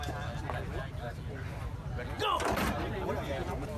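A referee shouting "Go!" about halfway through to start an arm-wrestling bout, the loudest sound, over steady crowd chatter.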